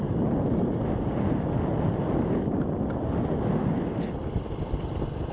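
Wind buffeting the microphone on a moving motorcycle, a steady loud rumble, with motorcycle engine noise beneath it.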